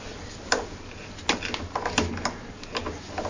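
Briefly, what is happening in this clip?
M4 tap being turned by hand into a drilled hole in a metal bearing block, giving irregular small clicks and ticks as it cuts the thread.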